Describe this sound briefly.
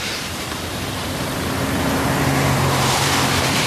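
A vehicle passing.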